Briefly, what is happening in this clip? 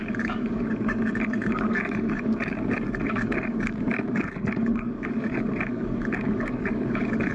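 Riding noise of a bicycle picked up from on the bike: a steady rumble and hum with frequent small rattles and clicks as it rolls along a paved path.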